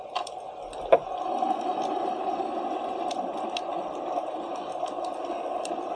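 Underwater ambience picked up by a submerged camera: a steady muffled water noise, with scattered sharp clicks and one louder click about a second in.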